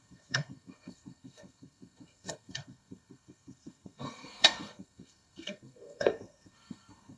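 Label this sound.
kadai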